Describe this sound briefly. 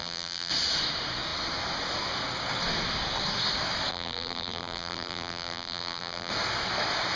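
Several 1/10-scale 4x4 radio-controlled off-road cars racing on a dirt track: a steady, fluctuating whine and hiss of their motors and tyres.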